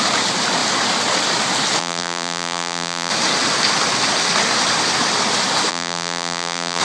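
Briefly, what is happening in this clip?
A small artificial waterfall falling from a rock face into a pool, making a steady, even rush of splashing water.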